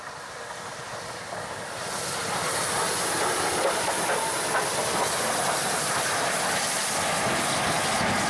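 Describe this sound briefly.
Bulleid Battle of Britain class Pacific steam locomotive 34053 Sir Keith Park approaching and running past with a train of coaches.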